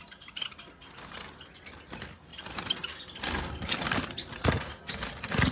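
Clattering and rattling that grows loud about halfway through, with two heavy thumps near the end.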